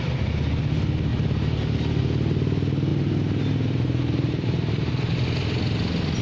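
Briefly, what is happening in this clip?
Street traffic: car and motorcycle engines running close by in a steady low rumble.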